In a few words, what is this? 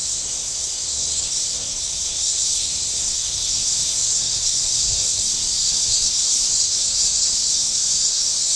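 cicadas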